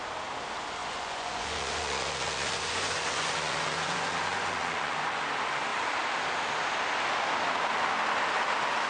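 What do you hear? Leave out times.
Dense city-street traffic.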